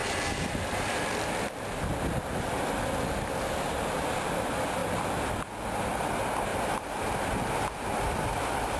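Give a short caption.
Steady city street noise from traffic. It drops out abruptly for an instant several times.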